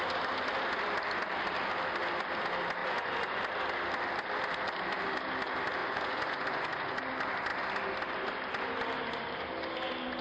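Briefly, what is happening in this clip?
Wedding guests applauding.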